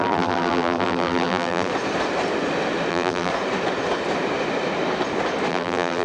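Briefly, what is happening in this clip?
British Rail locomotive-hauled passenger train passing close by, its coach wheels clattering over the rails.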